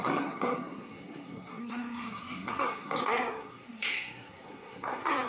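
A series of light clinks and knocks against a stainless steel serving plate, each with a short metallic ring, the sharpest about three and a half seconds in, as rava idlis are set down on it.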